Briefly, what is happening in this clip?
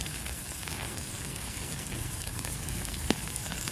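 Steady rain: an even hiss dotted with the crackle of single drops striking.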